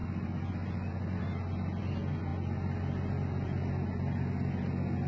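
A steady low engine hum, even and unchanging.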